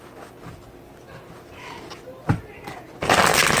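A deck of cards being shuffled by hand: a single sharp click about two and a half seconds in, then a quick, loud run of riffling card noise near the end.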